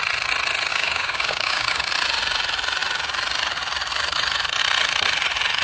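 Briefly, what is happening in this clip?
Small electric motors and plastic gearboxes of RC toy vehicles running, a loud buzzing rattle, in several short clips cut together.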